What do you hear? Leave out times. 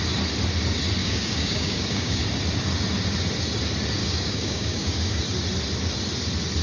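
Coal train's freight cars rolling past on the track: a steady rumble of steel wheels on rail.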